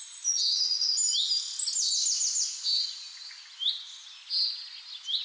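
Birdsong: small birds chirping and twittering in a run of short, high-pitched calls, some quick trills among them.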